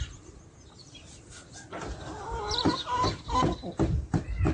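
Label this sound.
chicken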